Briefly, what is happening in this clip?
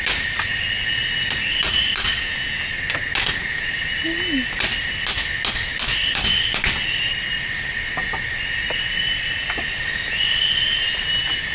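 Irregular sharp knocks and clicks, often in quick runs, from hands working at a bamboo wall. Forest insects drone steadily behind them.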